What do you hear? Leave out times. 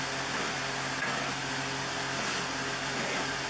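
A steady machine hum runs throughout, with scattered light knocks and scrapes as sourdough loaves are moved around on the floor of a wood-fired brick oven with a peel.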